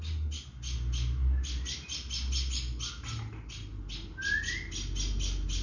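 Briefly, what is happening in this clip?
Small songbird chattering.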